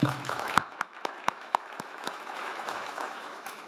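Audience applauding: many hands clapping together, with a few sharper single claps standing out, dying away near the end.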